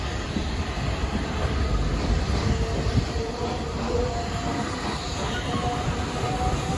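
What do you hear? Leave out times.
Passenger train carriage rolling on the rails: a steady rumble of wheels on track.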